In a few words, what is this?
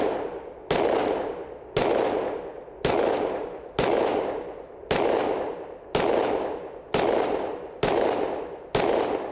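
pistol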